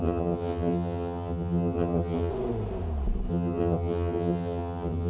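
Mercedes-AMG C43's twin-turbo V6 free-revved through its stock exhaust in about four quick blips, each rising sharply in pitch and falling back.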